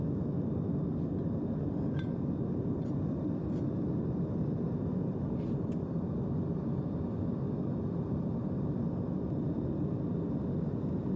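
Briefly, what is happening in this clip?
Propane burner of a small metal-melting furnace running steadily at full flame, heating a crucible of scrap copper to melt it down. A few faint clinks sound over it.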